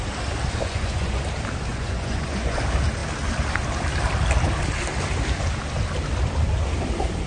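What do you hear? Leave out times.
Wind buffeting the microphone: a steady, uneven low rumble with a hiss over it and a few faint short ticks.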